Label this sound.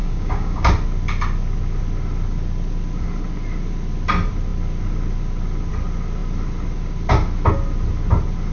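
kitchen utensils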